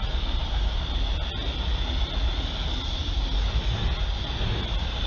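Compressed-air paint spray gun hissing steadily as it sprays paint onto a scooter body panel, over a steady low rumble.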